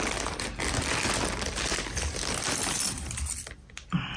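Plastic bag crinkling and pieces of metal costume jewelry clinking as a hand rummages through the pile and lifts one piece out. A steady rustle with many small clicks stops about three and a half seconds in.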